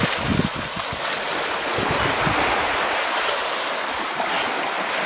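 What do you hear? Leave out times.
Small waves washing onto a sandy shore.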